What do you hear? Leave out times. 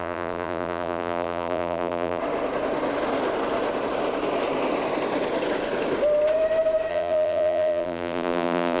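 Steam locomotive 434.1100, a Škoda-built 2-8-0, running with its train, a loud steady rush of steam and running noise throughout. Over it the locomotive's whistle sounds single-pitched blasts.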